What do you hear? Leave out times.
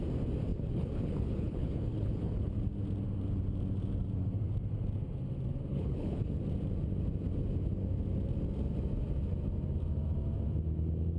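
Ferrari engine accelerating up through the gears.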